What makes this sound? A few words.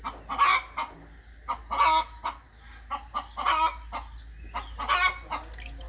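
chicken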